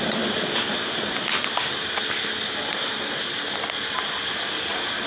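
Eggs tapping against an aluminium pot as they are set into its water, over a crackling wood fire: scattered sharp clicks and taps over a steady hiss, the loudest about one and a half seconds in.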